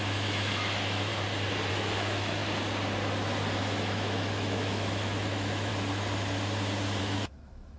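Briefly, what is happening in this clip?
Embraer E-190 airliner's turbofan engines running with a steady mix of noise and tones.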